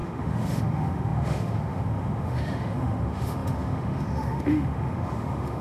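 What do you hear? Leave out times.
A puppy whimpering now and then.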